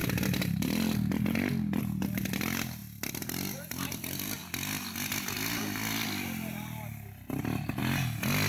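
Yamaha sport quad's engine running and revving, growing fainter about three seconds in as the ATV pulls away, then louder again near the end as it comes back.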